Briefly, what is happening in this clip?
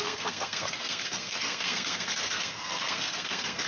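Rain falling on a corrugated chicken-run roof, a dense steady patter of drops.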